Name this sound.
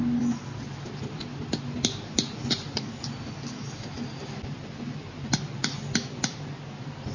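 plastic toy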